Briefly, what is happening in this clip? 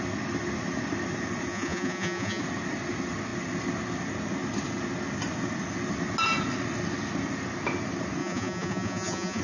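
A steady low fan hum. Over it, a wooden spatula knocks sharply on a stainless steel pot of onions sautéing in oil.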